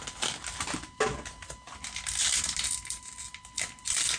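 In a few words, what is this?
card pack wrapper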